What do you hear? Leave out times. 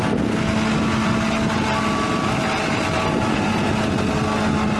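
Telehandler's Cummins B3.9 four-cylinder diesel running under way, its pitch rising and falling as it drives and manoeuvres.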